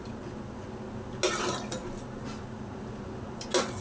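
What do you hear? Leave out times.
Metal ladle clinking and scraping against a steel pressure cooker and a steel bowl as curry is ladled from one into the other.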